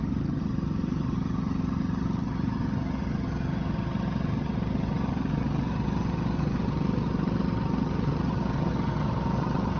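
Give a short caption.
Small engine-driven water pump running steadily, pumping water out of a fishpond through a hose.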